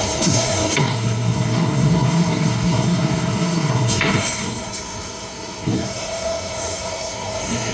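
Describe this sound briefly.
An 8-tube evaporator tube bending machine running.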